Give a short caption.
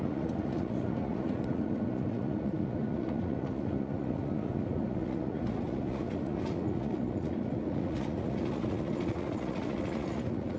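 Airbus A330 jet engines spooling up to takeoff power, heard from inside the cabin.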